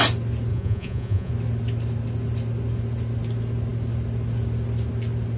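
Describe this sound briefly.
Eating from a soup bowl: scattered sharp clicks of a spoon against the bowl.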